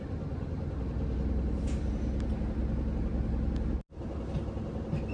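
Route bus heard from inside the passenger cabin: a steady low engine and road rumble. It cuts out completely for a moment about four seconds in.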